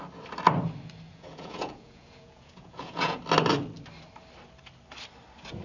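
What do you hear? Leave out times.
A gloved hand scraping and picking at the rusted-through inner A-pillar and roof-rail seam of a 1939 Ford steel body, with crunchy rust scale crackling and rubbing in irregular bursts.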